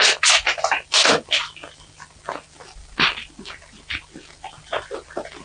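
Irregular scuffing footsteps and shuffling of two men walking off on a street, thick for about two seconds and then thinning to a few faint taps, over a faint steady low hum.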